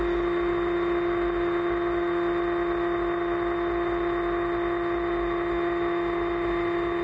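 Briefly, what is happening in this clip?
FPV flying wing's electric motor and propeller running at steady cruise throttle, heard from the onboard camera: a constant whine of several steady tones over a rush of airflow noise.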